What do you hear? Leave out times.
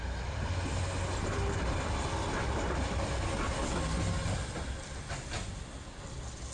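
Electric trams running on street track: rolling noise.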